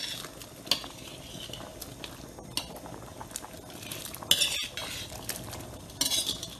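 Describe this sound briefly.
Metal ladle scraping and knocking against a wok as stir-fried snake pieces and lemongrass are pushed out of it into a pot of congee.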